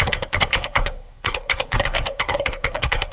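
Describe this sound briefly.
Computer keyboard typing.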